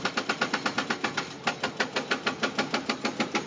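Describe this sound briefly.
Surf washing on a beach.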